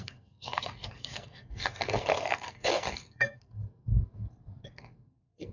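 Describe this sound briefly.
A paper wrapper crinkling and rustling as it is peeled off a cornstarch block, in three long stretches, while the block crunches as it breaks apart.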